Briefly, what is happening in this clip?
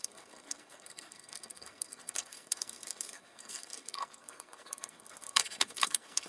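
Small metal screws and nuts clinking and rattling as they are handled and fitted to black aluminium extrusions.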